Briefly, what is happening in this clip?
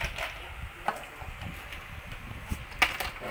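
Small plastic building bricks clicking as they are handled.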